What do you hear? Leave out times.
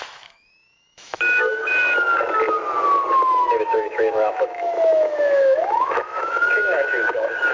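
Police car siren: a slow wail that falls and rises again.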